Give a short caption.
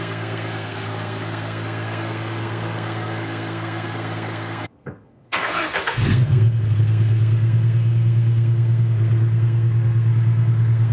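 1996 Ford Mustang 3.8-litre V6 idling steadily through its original single 2-inch exhaust after starting up. After a short break it starts again and idles, louder, through a new true dual 2.5-inch Flowmaster Force II cat-back.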